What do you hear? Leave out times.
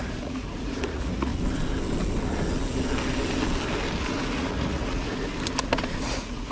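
Mountain bike ridden along dirt forest singletrack: knobby tyres rolling over the trail, with chain and frame rattling and wind on the action camera's microphone.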